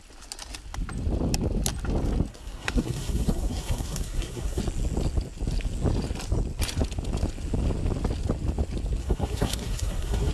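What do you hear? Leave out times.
Mountain bike descending a dirt forest trail: wind buffeting the camera's microphone and tyres rumbling over dirt and roots, with frequent knocks and rattles from the bike over bumps.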